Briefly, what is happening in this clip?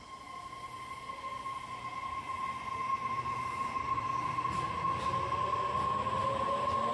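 Fukuoka City Subway 2000N-series train pulling out of the station: the inverter-driven traction motors give a steady high tone and several whines that climb in pitch as it accelerates, with the cars rumbling past and the sound fading as the train runs into the tunnel.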